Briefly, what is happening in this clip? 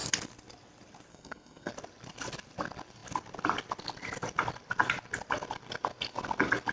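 A lentil fritter (paripu vada) deep-frying in hot oil, sizzling with irregular crackles and pops.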